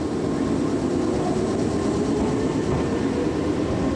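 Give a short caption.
Meitetsu 6000-series electric train pulling away from the platform and gathering speed, its traction motors whining in a slowly rising pitch over the running noise of the wheels.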